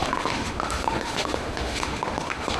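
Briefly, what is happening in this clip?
Irregular, overlapping sharp pops of pickleball paddles hitting plastic balls on many surrounding courts, over a constant murmur of indistinct voices.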